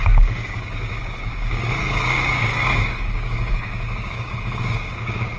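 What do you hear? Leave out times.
Suzuki sport quad's engine idling steadily while the machine is stuck against a rock.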